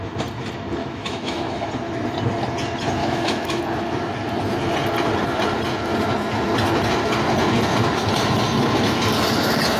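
A train rolling past with its wheels clicking over rail joints, getting steadily louder as it comes closer.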